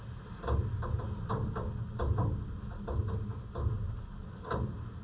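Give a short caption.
Heavy rain: irregular, close taps of drops striking a hard surface over a constant low rumble.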